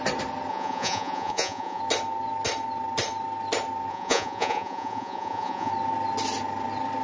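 Blacksmith's forge shop: an electric motor or forge blower whines steadily while hammer blows strike hot steel about twice a second. The blows stop for a second or two near the end.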